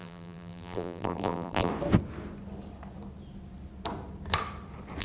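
Small clicks and knocks of a MEX turning tool holder being handled and fitted into a metal setting block: a cluster of knocks, then three sharp clicks near the end.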